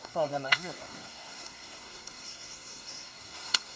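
Outdoor ambience: a steady hiss with a faint, high bird chirping about two and a half seconds in. A short voice sound near the start, and a sharp click near the end.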